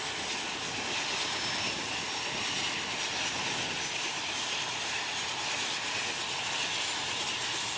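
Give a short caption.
Mil Mi-17 helicopter's twin turboshaft engines running, a steady loud turbine noise with faint high whines slowly rising in pitch.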